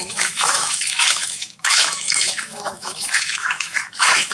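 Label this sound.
leaf litter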